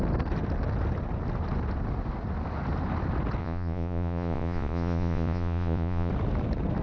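Subaru rally car driving on loose gravel, heard from a camera mounted on the outside of the body: a steady, loud rush of wind buffeting the microphone over the engine and tyres on gravel.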